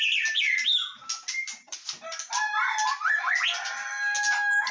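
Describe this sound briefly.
Caged songbirds singing: a loud, varied stream of whistles, rapid trills and chattering phrases, broken by a few short pauses.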